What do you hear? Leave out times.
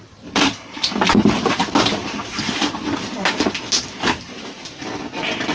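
Cardboard shipping box being handled and opened by hand.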